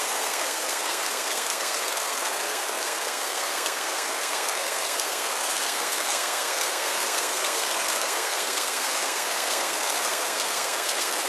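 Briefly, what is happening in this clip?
Steady rain falling: an even, unbroken hiss with no thunder or single drops standing out.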